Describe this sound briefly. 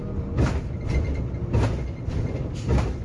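Bus engine and road noise heard inside the driver's cab.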